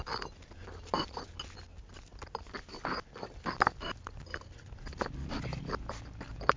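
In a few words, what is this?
pavers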